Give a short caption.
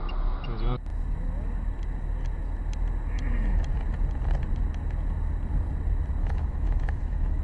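Steady low road and engine rumble of a moving car, heard from inside the cabin.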